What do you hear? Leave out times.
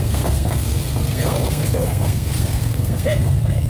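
Rustling of leaves and stems as people push and step through dense undergrowth, over a steady low rumble, with faint distant voices.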